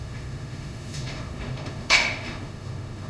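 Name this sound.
knock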